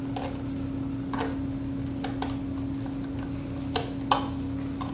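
Sharp metallic clicks and taps, about seven in all, from a screwdriver working the screws of the cover plate on a tumbler dryer's fan motor as the plate is taken off. A steady low hum runs underneath.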